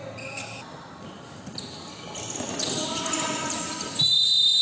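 A futsal ball being kicked and bouncing on the indoor court, with players' voices, then about four seconds in a loud, steady blast of the referee's whistle, signalling the end of the first half.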